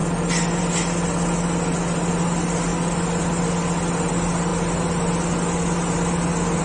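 Diesel engine of an XCMG truck crane running steadily: an even, low hum that drops out for a moment near the end and then comes back.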